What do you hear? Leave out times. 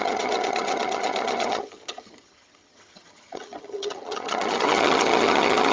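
Electric domestic sewing machine running, its needle stitching at a rapid, even rhythm.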